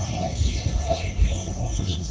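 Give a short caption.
Birds chirping in a dawn chorus: many short calls and chirps from several birds overlapping, over a steady high-pitched trill and a low background rumble.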